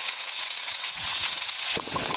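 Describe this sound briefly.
Mushroom sauce frying and sizzling in a pan while a spatula stirs it, with a few clicks and knocks of the spatula against the pan.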